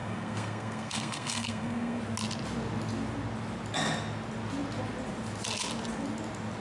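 Scattered light clicks of small plastic shirt buttons knocking together as they are picked from a cup and set out on felt, the last two close together near the end, over a steady low hum.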